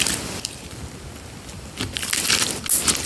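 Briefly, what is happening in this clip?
Glossy slime squeezed and kneaded by hand, crackling and squelching in bursts with wavering squeaks.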